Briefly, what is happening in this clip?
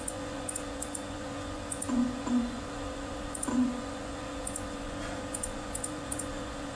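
Computer mouse button clicked again and again, sharp press-and-release clicks at irregular intervals, over a steady electrical hum.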